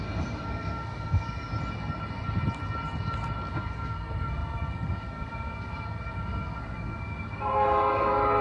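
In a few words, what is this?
train horn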